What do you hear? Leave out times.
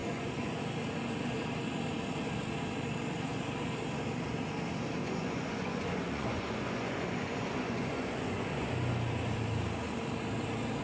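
Steady roadside traffic noise, an even rumble and hiss that hardly changes in level.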